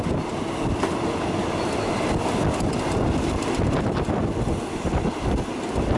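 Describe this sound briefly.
Passenger train running along the track, heard from inside the carriage at an open window: a steady rumble and wheel noise.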